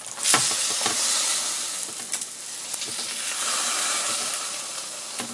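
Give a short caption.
Qeema-stuffed paratha sizzling as it fries on a tawa (flat griddle), with a slotted metal spatula pressing and pushing it across the pan and clicking against it a few times.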